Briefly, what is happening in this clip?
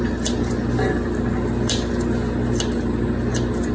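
Kitchen scissors snipping through raw chicken breast: scattered soft clicks of the blades closing.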